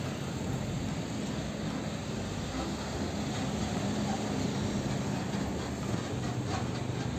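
Heavy diesel fuel tanker truck's engine running as it drives, with tyre and road noise, a steady low drone.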